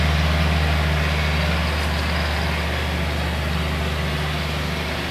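Steady low hum with a faint hiss over it, easing slightly towards the end; no sound of the brush work is picked out.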